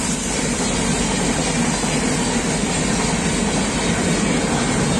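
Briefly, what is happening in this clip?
Express passenger train, hauled by a WAP-7 electric locomotive, passing close at high speed.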